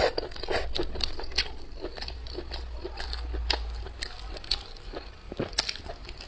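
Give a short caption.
Close-miked eating of salt-baked chicken.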